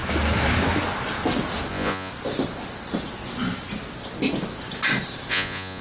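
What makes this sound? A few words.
handling noise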